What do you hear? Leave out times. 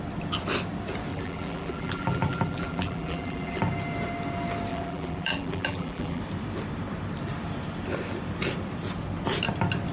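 Eating at the table: wooden chopsticks and a soup spoon clinking against a ceramic noodle bowl, a few sharp clicks.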